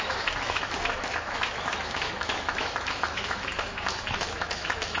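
Audience applauding steadily, a dense patter of many hand claps.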